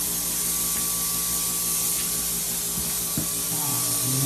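Refrigerator running: a steady hum with several held tones over an even hiss.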